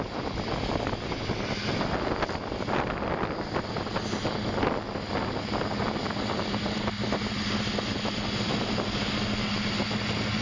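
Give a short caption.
New Holland TM165 tractor's six-cylinder diesel engine running at a steady drone under load while pulling a mower through grass for silage.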